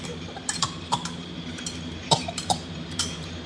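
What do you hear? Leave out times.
Scattered light clicks and taps of plastic toy food and utensils handled on a toy grill, over a steady low hum.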